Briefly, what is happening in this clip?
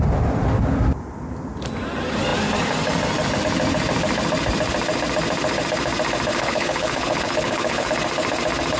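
A 16cc RETROL model diesel stationary engine with mechanical injection and compression ignition, running on pump diesel with a rapid, even beat.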